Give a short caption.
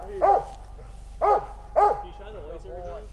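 Squirrel hunting dog barking treed, the sign that it is holding a squirrel up the tree.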